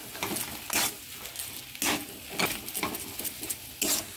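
Metal spatula stirring a thick fish-and-potato filling in a metal kadai, knocking and scraping against the pan five times, about once a second.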